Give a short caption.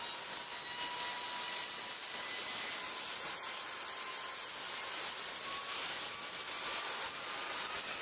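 Home-built 66 mm model jet turbine engine running with a high whine over a rushing noise.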